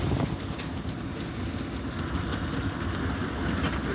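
Light propeller aircraft's piston engine running steadily, heard from inside the cockpit.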